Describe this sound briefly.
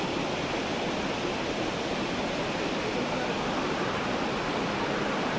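Steady, loud rush of water from a waterfall, even and unbroken.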